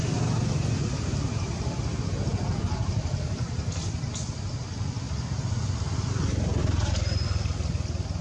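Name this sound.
road traffic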